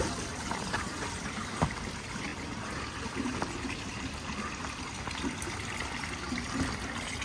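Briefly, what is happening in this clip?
Water trickling steadily from a small stone garden fountain into its basin.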